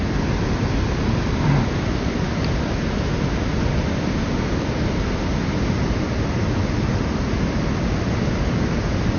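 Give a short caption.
Steady rushing of water, as from a weir, an even noise that neither rises nor falls.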